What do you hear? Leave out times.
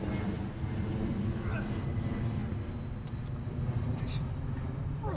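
A steady low rumble with a slowly falling whine, like a passing vehicle, and several short sharp clanks of iron kettlebells set down on pavement during renegade rows.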